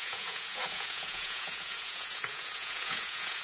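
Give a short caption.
Breaded chicken rolls sizzling steadily as they fry in oil in a pan, with a few light clicks of metal tongs as they are turned.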